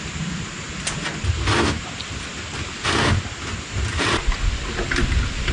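A few short scrapes and rustles, the loudest about halfway through: a metal chimney cap with spark-arrester mesh being handled and slid down over a stovepipe.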